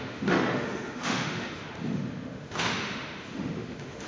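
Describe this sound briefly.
An armed drill team stomping in unison on a gymnasium floor as it marches in step.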